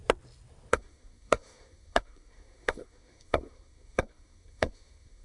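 Wooden mallet driving a wooden reference stake into the ground: about ten steady, evenly spaced blows, a little under two a second.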